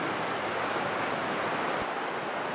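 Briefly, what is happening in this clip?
Steady hiss of sea surf washing onto a beach, with a few faint short chirps now and then.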